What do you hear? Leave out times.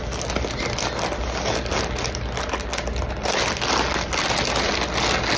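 Clear plastic packaging crinkling and rustling as a T-shirt is pulled out of it and shaken open.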